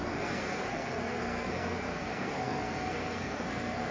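An R160 subway train standing at the platform with its doors open, giving a steady hum and hiss with faint steady tones.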